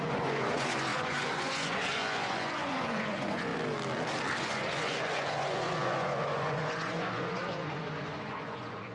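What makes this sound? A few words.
race car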